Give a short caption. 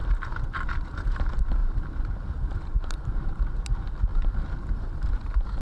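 Mountain bike ridden fast along a rough forest dirt track: heavy wind buffeting on the action camera's microphone over the rumble of knobby tyres, with frequent short clicks and rattles from the bike going over bumps.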